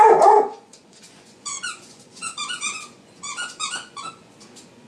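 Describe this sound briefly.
Small dogs growling and barking as they tussle over a squeaky toy.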